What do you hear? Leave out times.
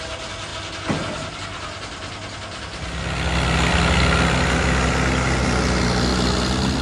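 Antique tractor engines running steadily.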